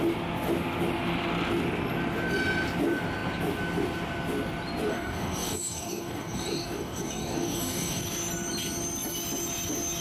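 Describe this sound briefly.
Passenger train cars rolling past on the rails, with a steady engine drone under the rumble of the wheels.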